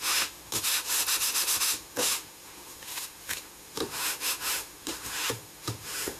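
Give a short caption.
Bone folder burnishing glued-together layers of cardstock: several runs of quick back-and-forth rubbing strokes, with a few sharp taps in between.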